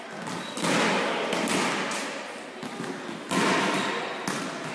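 Volleyballs being struck and bouncing on a wooden sports-hall floor, each hit echoing in the large hall, with two loud ones about a second in and about three and a half seconds in.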